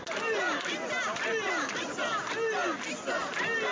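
A crowd of mikoshi bearers shouting a rhythmic carrying chant together, many voices rising and falling about twice a second as they heave the portable shrine.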